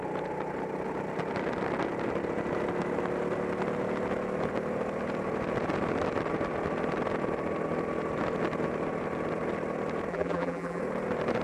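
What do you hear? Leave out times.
Go-kart engine heard onboard, running under load.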